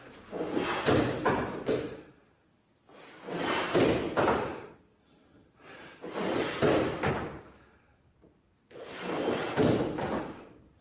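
A person doing a single-leg dumbbell exercise, one slow repetition about every three seconds, each rep a two-second cluster of knocks, thuds and scuffing movement.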